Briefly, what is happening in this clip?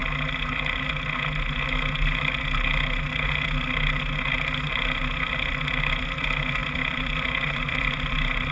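Bicycle wheels ploughing through muddy floodwater covering a road.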